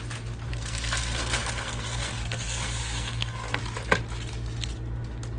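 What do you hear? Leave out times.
Paper receipts and coupons rustling as they are handled at a store checkout counter.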